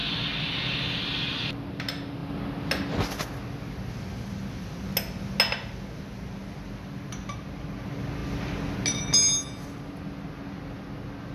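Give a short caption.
Steel hand tools clinking against the casing of a Mercedes-Benz Actros truck gearbox as its bolts are undone with a T-handle wrench and spanner.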